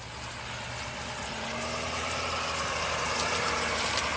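Engine of a Ford F-550-based 6x6 brush truck running as it drives over dry grass, a deep steady drone that grows louder over the first couple of seconds and then holds.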